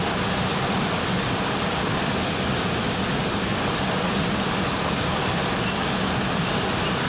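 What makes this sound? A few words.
insects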